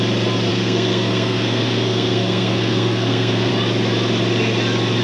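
A steady low drone with a constant hiss over it, unchanging throughout.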